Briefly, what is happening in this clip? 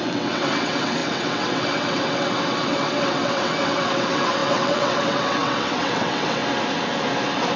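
DeWalt portable band saw running and cutting through a workpiece clamped in a vise, over a steady machine hum with several constant tones.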